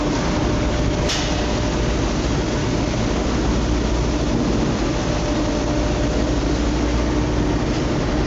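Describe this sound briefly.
Steady, loud drone of running industrial machinery.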